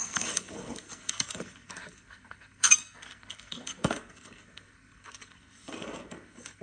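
Plastic pens being handled, tapping and clicking lightly against a tabletop and their cardboard box as they are set down and lifted out, with a couple of sharper clicks around the middle.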